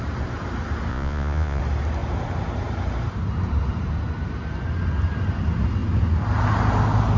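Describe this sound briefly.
Road traffic: a steady low rumble of vehicle engines.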